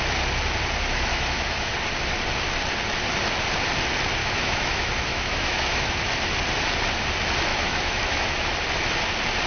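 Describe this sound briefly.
Torrential black-rainstorm rain pelting a moving vehicle, a loud steady wash of noise over a low engine rumble.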